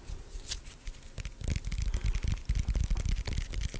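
Fingers tapping quickly on a small handheld object held right at the microphone: a rapid run of light taps that grows denser about one and a half seconds in.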